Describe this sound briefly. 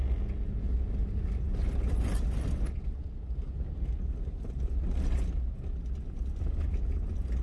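Off-road vehicle driving across soft desert sand, heard from inside the cabin: a steady, loud low rumble of engine and tyres, with a few knocks and rattles as it rides over bumps in the sand.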